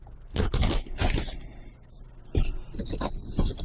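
Brown packing tape being picked at and torn from a cardboard box, in a few short rips with pauses between them.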